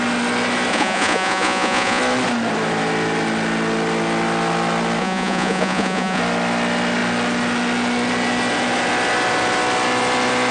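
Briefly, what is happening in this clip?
MG ZR 105 race car's 1.4-litre four-cylinder engine running at high revs under load.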